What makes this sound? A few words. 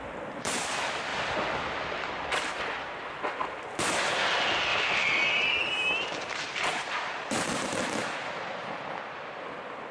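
fireworks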